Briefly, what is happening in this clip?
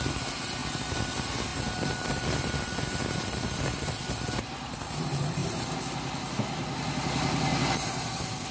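Home-built bandsaw running steadily and ripping a thick plank of old teak lengthwise, the blade cutting through the wood.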